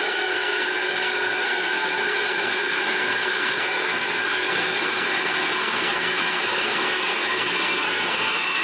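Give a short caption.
Woodworking bandsaw converted to cut metal, its quarter-inch metal blade sawing through 1/8-inch steel plate.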